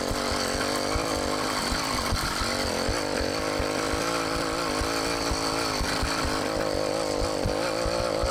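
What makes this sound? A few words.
bicycle engine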